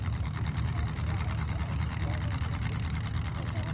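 Vintage pickup truck's engine running at a steady speed in a mud pit, a low rumble with no revving.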